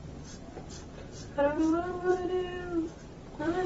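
A woman singing softly to herself: one long held note lasting about a second and a half, starting a little after the first second, then a short note just before the end.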